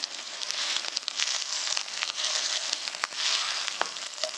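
Minari and squid pancakes sizzling and crackling in oil in a frying pan, the sizzle swelling a few times while a wooden spatula presses on one of them.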